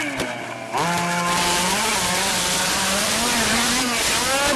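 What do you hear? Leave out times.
Small two-stroke gas engine of a 1/5-scale RC trophy truck, revved up and down over and over as the throttle is worked.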